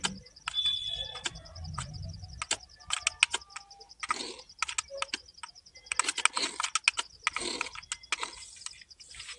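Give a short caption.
Small electric drive motor and plastic gears of a Majorette 1:24 radio-controlled Mercedes SLS AMG toy car, whirring and clicking faintly in short spurts as it is driven in stops and starts on a wooden board.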